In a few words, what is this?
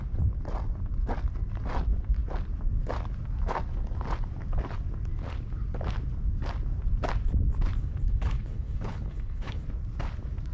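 footsteps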